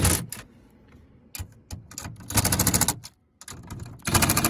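Cordless impact driver hammering the side mirror's mounting nuts tight through a socket on an extension, set to its lowest setting so as not to crack the plastic bracket. It comes in three bursts of rapid rattling: a brief one at the start, about a second's worth in the middle and another short one near the end.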